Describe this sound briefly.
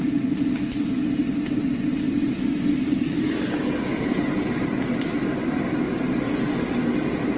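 Commercial wok burner running steadily at high flame. Over it come stretches of sizzling food and a metal ladle scraping in a carbon-steel wok as fried rice is stir-fried and tossed.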